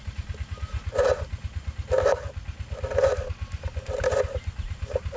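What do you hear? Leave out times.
Kitchen knife chopping tomato on a wooden cutting board.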